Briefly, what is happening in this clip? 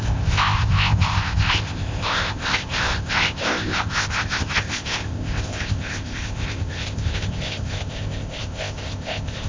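A brush scrubbing rapidly and repeatedly across a woven wicker planter, scraping off its worn, flaking finish.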